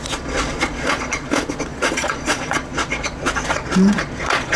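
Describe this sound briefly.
Close-up crunchy chewing of spicy pork cartilage (odolppyeo), with many small clicks and crackles, and utensils clinking on dishes now and then.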